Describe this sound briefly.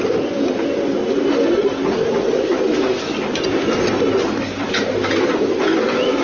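A flock of caged domestic fancy pigeons cooing, many birds at once, so their low coos overlap into one continuous chorus.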